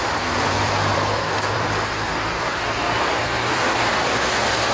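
Steady city street traffic noise, with the low hum of vehicle engines running throughout.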